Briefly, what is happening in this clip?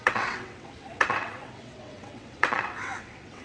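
Cricket bat tapped against paving stones by a batsman waiting at the crease.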